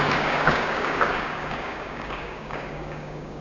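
Applause from a large seated congregation fading out, thinning to a few scattered claps.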